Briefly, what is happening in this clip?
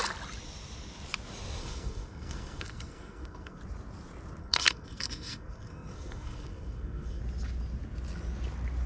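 Irregular clicks, scrapes and crunching handling noises close to the microphone.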